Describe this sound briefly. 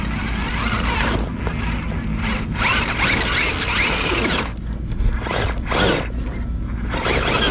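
An RC rock crawler's electric motor and gears whine in stop-and-go bursts as it climbs over rocks and dirt, the pitch wavering with the throttle, with the tyres scrabbling on the loose ground.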